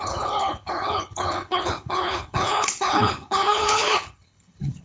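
Chicken clucking in a rapid run of about nine calls, two to three a second, stopping about four seconds in.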